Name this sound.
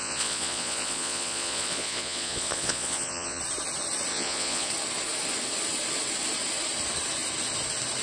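sparkler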